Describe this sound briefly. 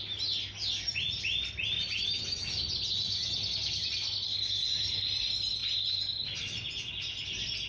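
Cage finches singing without a break: long, rapid trills and twittering phrases.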